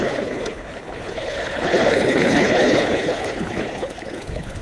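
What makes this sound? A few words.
waves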